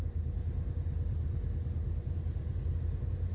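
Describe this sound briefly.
Kawasaki KVF 750 Brute Force quad's V-twin engine idling steadily, close to the microphone.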